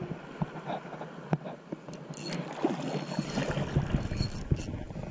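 Surf water sloshing and lapping close around a wading angler, with scattered clicks and knocks from handling a spinning reel.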